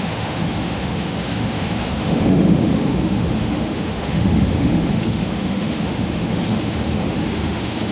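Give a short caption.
Heavy rain pouring steadily onto a paved yard.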